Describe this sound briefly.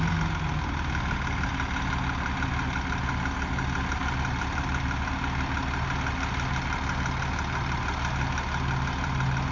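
Heavy diesel engines of a dump truck and crawler bulldozer running.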